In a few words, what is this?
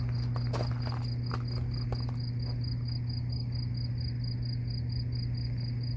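insect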